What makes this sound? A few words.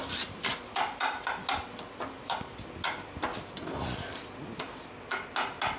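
spoon stirring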